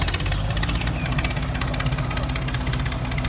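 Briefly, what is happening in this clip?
Small birds chirping and tweeting.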